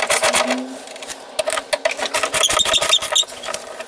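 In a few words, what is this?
ratchet wrench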